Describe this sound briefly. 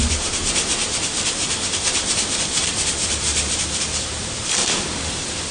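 Fingernails and a fine-tooth comb scratching through short hair on a dry, flaky scalp, close to the microphone.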